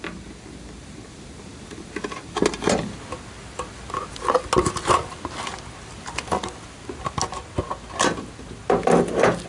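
Glossy slime squeezed and pulled by hand, making an irregular run of sticky squelches and small crackling pops from about two seconds in. The sharpest pops come around three seconds in and again around eight seconds in.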